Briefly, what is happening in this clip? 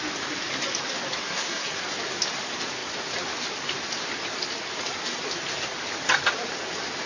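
Steady rain falling.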